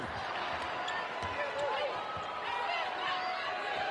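Basketball arena game sound: a steady hum of crowd noise with a ball bouncing on the hardwood court as players run up the floor.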